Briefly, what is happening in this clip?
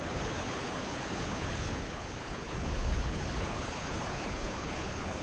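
Sea surf washing against the rocks of a sea cave.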